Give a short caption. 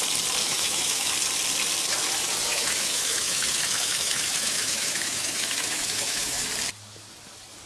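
Small forest creek waterfall splashing onto rocks.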